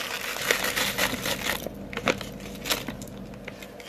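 Dry onion soup mix being shaken out of its crinkly packet onto a bowl of cream cheese: a steady crinkling, rustling pour for about two seconds, then scattered rustles and small clicks as the packet is handled.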